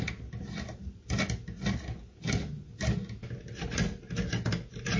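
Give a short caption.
M10 steel cleaning rod in an M1 Garand's bore being turned by its handle at the muzzle to unscrew it from the patch holder in the chamber.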